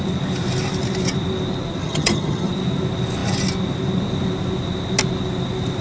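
Steady low rumble of a car's cabin on the road, with a faint, thin, steady high whine over it. Two sharp clicks stand out, about three seconds apart.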